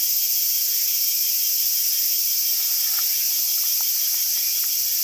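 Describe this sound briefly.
A steady, dense, high-pitched chorus of cicadas that does not let up, with a few faint clicks underneath.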